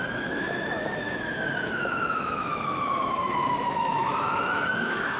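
Distant siren wailing over street noise, one long slow wail that rises, falls gradually and rises again near the end.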